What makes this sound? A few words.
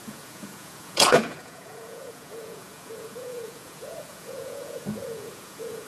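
arrow impact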